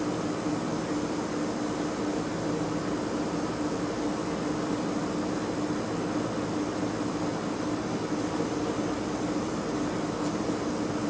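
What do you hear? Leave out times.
Steady low hum with even hiss and no other events: theatre room tone.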